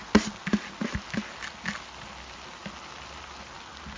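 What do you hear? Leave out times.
Pot of chicken biryani gravy sizzling steadily on the stove as the rice is added.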